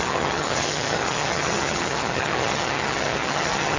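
CSX covered grain hopper cars of a long freight train rolling past close by: the steady, loud noise of steel wheels running on the rails.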